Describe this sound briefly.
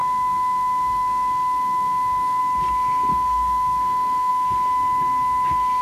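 Steady 1 kHz test tone from a signal generator, reproduced by the Midland 48 Plus Multi CB radio on receive, with a fainter overtone an octave up.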